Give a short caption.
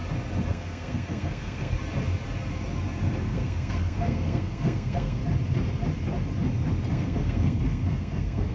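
Andrew Barclay 0-6-0 saddle tank steam locomotive on the move, heard from its cab: a heavy low rumble with a few sharp clicks from the rail joints.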